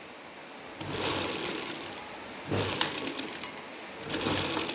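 Brother 814 buttonhole sewing machine stitching a buttonhole in three short bursts of running, each a second or so long with brief pauses between, as the pedal is pressed and released. It is a test stitch after adjusting the top-and-bottom bartack.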